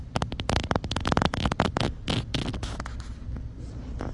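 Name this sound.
scratching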